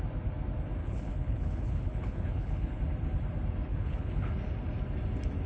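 EP1M electric locomotive hauling a passenger train, approaching from a distance: a steady low rumble, heavy in the bass, recorded on a smartphone microphone.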